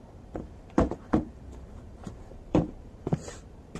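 Several sharp, short knocks, three of them louder: about a second in, again just after, and near three seconds in, with a brief scrape in between.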